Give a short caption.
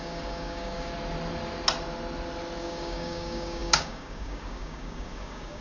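Stepper motor of a model elevator's hoist running with a steady hum as the car rises.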